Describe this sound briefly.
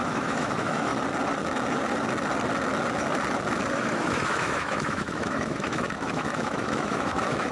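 Loud, steady rushing of wind and tyre noise on a fast ride down a steep asphalt street, with wheels rolling hard on the pavement.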